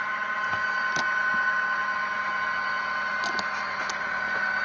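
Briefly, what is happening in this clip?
Soundtraxx Tsunami sound decoder in an HO-scale Athearn Genesis SD70 model locomotive, playing a diesel engine running through the model's small speaker: a thin, steady drone of stacked tones.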